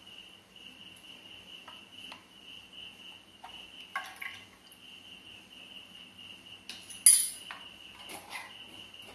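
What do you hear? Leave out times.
A spoon clinking and tapping against a metal pressure cooker pot as ghee is spooned into the milk: scattered light clinks.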